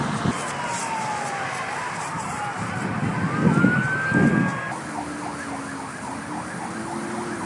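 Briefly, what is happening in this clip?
Emergency vehicle siren, which an onlooker takes for a police car.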